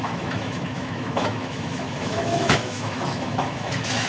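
Steady low rumble of kitchen machinery, with a few sharp knocks, the loudest about two and a half seconds in.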